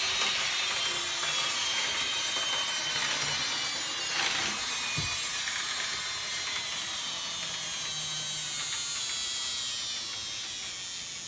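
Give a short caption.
An N scale SW9 model diesel switcher locomotive running around the track: a high, wavering motor whine with the hiss of wheels on rail, and a few sharp clicks.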